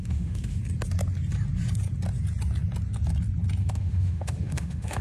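A steady low rumble with scattered sharp clicks and taps through it. It cuts out abruptly near the end.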